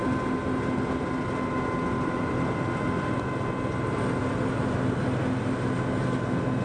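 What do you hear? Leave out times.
John Deere 9550 combine's 220-horsepower diesel engine and threshing machinery running steadily under load while harvesting swathed rye, a constant drone with several steady high tones over it.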